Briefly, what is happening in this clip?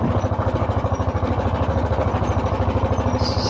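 Motorcycle engine running at low speed with a fast, even pulsing beat while riding over a rough cobblestone track.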